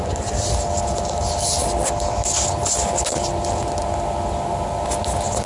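A thump and then rustling and clicks as feet brush through leafy undergrowth and the phone is handled. Under this runs a steady low hum with a few faint held tones, a constant drone that the uploader thinks comes from a nearby power plant.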